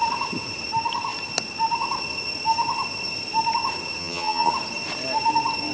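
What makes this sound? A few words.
animal call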